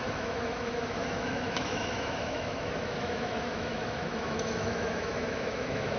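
Badminton rackets striking a shuttlecock during a rally: three sharp hits a couple of seconds apart, over steady background noise.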